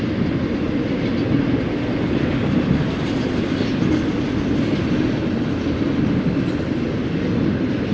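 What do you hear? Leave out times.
Double-stack intermodal well cars rolling past: a steady rumble of steel wheels on rail with occasional clacks from the wheels.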